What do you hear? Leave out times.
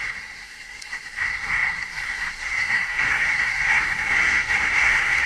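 Water and wind rushing over a GoPro in its housing mounted on a speed windsurfer's rig as the board planes.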